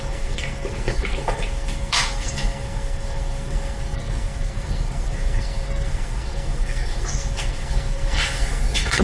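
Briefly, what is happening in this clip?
Scattered clicks and light knocks of objects being handled.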